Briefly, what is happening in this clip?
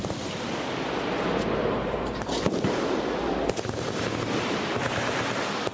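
Massed automatic fire from many machine guns on a firing line: continuous, overlapping bursts.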